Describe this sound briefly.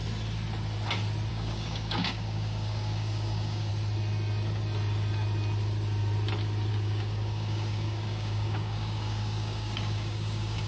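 JCB 3DX backhoe loader's diesel engine running steadily as its backhoe digs soil and dumps it into a tractor trolley.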